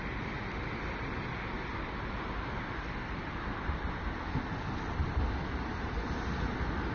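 Steady road-traffic noise with low rumble, as a tram approaches along its track and grows a little louder toward the end.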